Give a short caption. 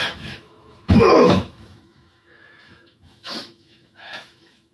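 A man breathing hard in short gasps and puffs, winded from wrestling moves on a mattress.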